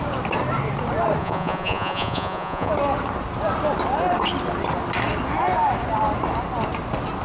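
Tennis balls being struck and bouncing on an outdoor hard court: sharp pops at irregular intervals, with faint, distant voices.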